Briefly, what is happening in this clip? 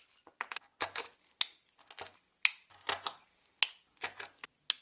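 Glass pieces and hand tools clicking and clinking sharply on a workbench as stained glass is cut and handled, a rapid run of separate taps.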